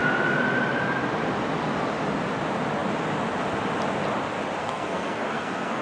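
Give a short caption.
Sirens of a fire engine and ambulance driving away, sounding as a few rising glides in pitch.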